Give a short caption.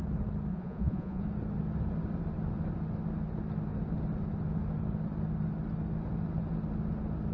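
Spitfire's Rolls-Royce Merlin V12 engine running steadily on the landing approach with flaps down, heard from inside the cockpit with rushing air over the airframe.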